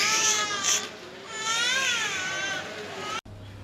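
A baby crying in two long, high, wavering wails, the second starting about one and a half seconds in. The sound cuts off suddenly near the end.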